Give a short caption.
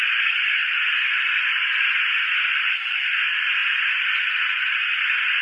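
Long-reach drywall sander with a hard abrasive disc grinding a popcorn ceiling texture, its hose-connected dust extractor running: a steady, even hiss.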